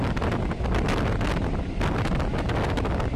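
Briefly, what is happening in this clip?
Electric suburban train running at speed, heard from inside the carriage.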